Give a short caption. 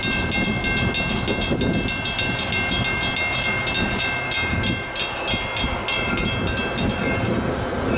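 Metra push-pull commuter train approaching and running along the platform, cab car leading and locomotive pushing at the rear.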